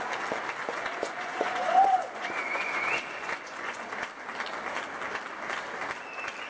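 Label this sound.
crowd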